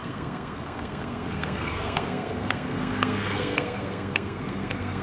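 Knife blade tapping on a wooden cutting board as it slices through a peeled green mango, sharp clicks about every half second, over the steady drone of street traffic.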